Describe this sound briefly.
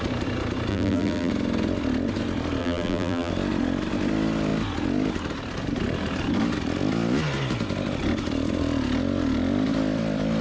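Two-stroke 300 cc enduro dirt bike engine running hard on a rough trail, engine speed rising and falling with the throttle.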